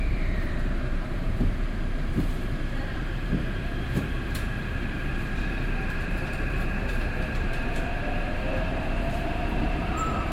Sanchong District, New Taipei City - Luzhou Line (Taipei Metro)
from Minquan West Road Station to Sanmin Senior High School Station, Binaural recordings, Sony PCM D50 + Soundman OKM II